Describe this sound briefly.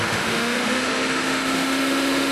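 High-revving car engines of a street race, a ProCharger-supercharged Mustang against a Dodge Durango, pulling hard at full throttle.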